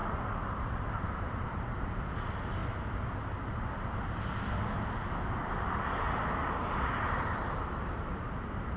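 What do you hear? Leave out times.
Distant road traffic.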